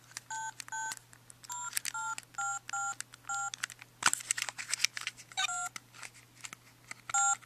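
Toy cell phone keypad being dialed: about ten short two-tone beeps, one for each key press, each with a click. About halfway there is a pause of a couple of seconds filled with clicks and handling.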